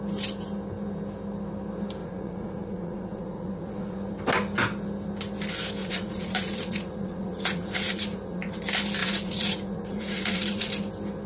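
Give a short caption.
A kitchen knife slicing a raw white onion held in the hand, with irregular crisp snaps as the blade cuts through and chunks drop into a bowl of seasoned chicken. A steady low hum runs underneath.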